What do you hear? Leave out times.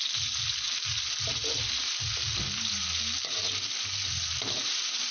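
Chillies, shallots and spices sizzling in hot oil in a metal wok, while a metal spatula scrapes and knocks against the wok in quick, repeated stirring strokes.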